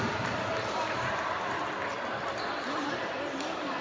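Scattered table tennis ball clicks and bounces against a murmur of voices in a sports hall.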